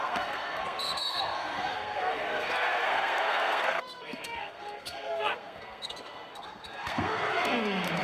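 Live game sound of an indoor college basketball game: crowd noise and voices in the arena, with court sounds of the ball and players. It drops suddenly about four seconds in and swells back up about a second before the end.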